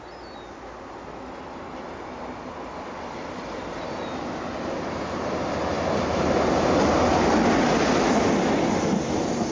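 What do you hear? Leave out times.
InterCity 125 High Speed Train drawing into a station.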